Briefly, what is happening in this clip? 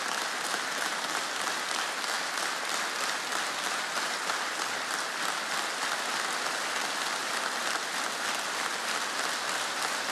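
A large audience applauding steadily: a dense, even clapping that holds at one level throughout.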